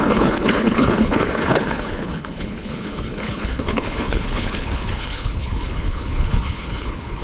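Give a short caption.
Mountain bike rolling down a rough, stony trail: tyres crunching over the ground with scattered sharp knocks from the bike, under a steady rumble of wind on the helmet camera's microphone.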